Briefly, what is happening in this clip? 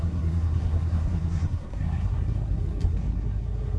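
Pickup truck engine running as the truck drives slowly.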